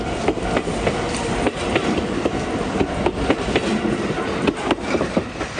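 Limited express Snow Monkey electric train running along the track: a steady rumble with irregular clicks and knocks from the wheels on the rails.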